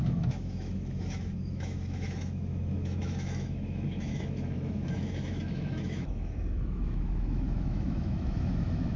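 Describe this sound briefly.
Farm machine engines running steadily, heard across several short clips that change abruptly in level and pitch.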